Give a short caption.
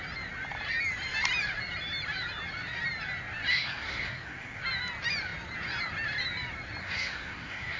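A large flock of waterfowl honking continuously, many calls overlapping in a dense chorus, over a low rumble.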